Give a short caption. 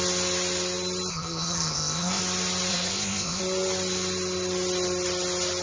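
A vacuum cleaner running on shag carpet.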